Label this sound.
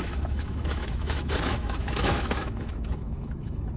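food packaging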